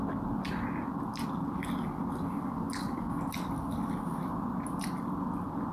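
A person chewing a mouthful of noodles with the mouth near the microphone: faint wet mouth clicks and smacks every half second to a second, over a low steady hum.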